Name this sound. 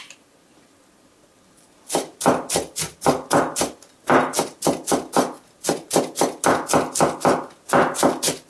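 chopping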